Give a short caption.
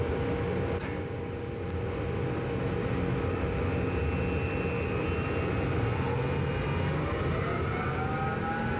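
Steady drilling-rig machinery noise with a constant hum.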